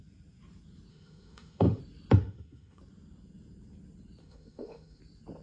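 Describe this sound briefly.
Close-miked sounds of a person drinking from an aluminium soda can.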